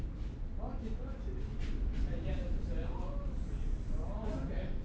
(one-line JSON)
{"title": "Reighton Nursery, Hunmanby Rd, Filey, United Kingdom - resident robin singing ...", "date": "2019-03-15 11:20:00", "description": "resident robin singing ... Reighton Nurseries ... the bird is resident and sings in the enclosed area by the tills ... it is not the only one ... lavalier mics clipped to bag ... it negotiates the sliding doors as well ... lots of background noise ... voices etc ...", "latitude": "54.16", "longitude": "-0.28", "altitude": "110", "timezone": "Europe/London"}